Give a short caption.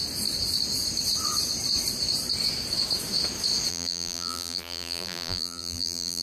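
A steady, high-pitched chorus of insects chirring with a fine rapid pulse.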